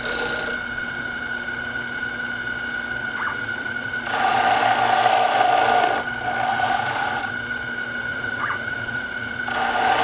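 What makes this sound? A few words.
lathe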